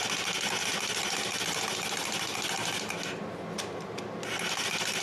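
A valve being lapped into its seat in a Briggs & Stratton 11 HP cylinder head with a hand-cranked oscillating valve-lapping tool and fine lapping compound. The valve face grinds against the seat in a rapid, gritty rasp. It stops for about a second and a half midway, then resumes.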